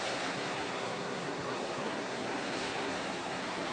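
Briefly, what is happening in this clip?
Steady rush of a rocky stream flowing between boulders.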